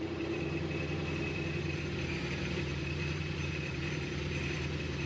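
A 2021 Ford Mustang Mach 1's 5.0-litre V8, fitted with an ESS G3 straight-cut-gear centrifugal supercharger, idling steadily in the first seconds after its first start on a new tune. The idle settles about half a second in, with a thin high steady whine running over the engine note.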